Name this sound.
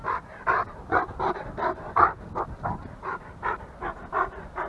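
dog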